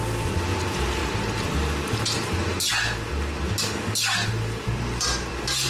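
Slotted spatula stirring and scraping noodles around a black wok. A run of short scrapes and taps against the pan comes about every half second from about two seconds in, over a steady sizzle of frying in a little broth.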